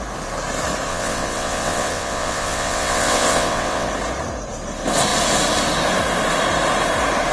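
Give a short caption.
A combo of seven anar fountain fireworks burning together, giving a continuous rushing hiss of spraying sparks that swells and eases.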